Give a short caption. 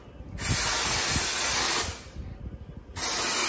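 Aerosol hair-colour spray can hissing as it is sprayed onto hair, in three bursts.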